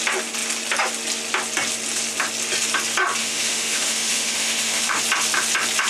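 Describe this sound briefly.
Cold, hard cooked rice frying in oil in a frying pan, sizzling steadily while a spatula scrapes and taps against the pan to break the clumps apart.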